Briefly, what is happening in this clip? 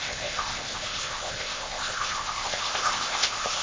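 Bacon rashers sizzling in a hot frying pan as a steady hiss with small pops.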